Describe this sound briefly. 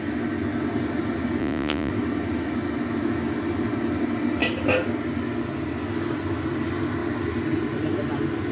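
A steady machine hum, broken by a few light clicks.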